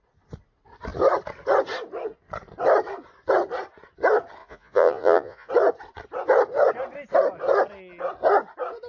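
A Romanian Corb shepherd dog barking repeatedly, two to three barks a second, starting about half a second in, with some drawn-out sliding yelps near the end. It is a guard bark at the person filming, from a dog its owner rates as highly aggressive.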